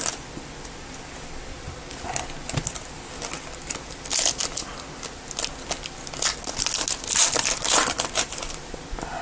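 Foil trading-card pack torn open and its wrapper crinkled in the hands: several short bursts of tearing and crackling, the loudest a couple of seconds before the end.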